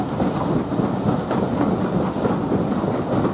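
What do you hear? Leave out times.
Steam-hauled passenger train running along the line, heard from an open carriage window: a loud, steady rumble of wheels on the track mixed with rushing air.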